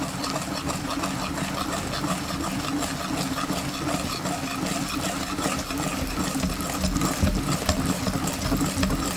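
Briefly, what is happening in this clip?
Electric hand mixer running steadily in a bowl.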